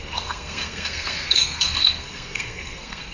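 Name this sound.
spoon and cup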